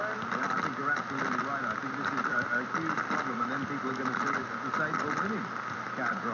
anywhere but in the center